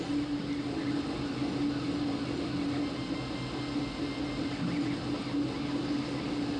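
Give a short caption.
FDM 3D printer running as it prints the top of a dome-shaped part. Its stepper motors hum steadily with a wavering tone as the print head moves in small circles.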